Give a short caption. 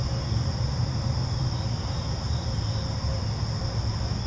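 Crickets chirping in a steady, unbroken high chorus, over a constant low rumble.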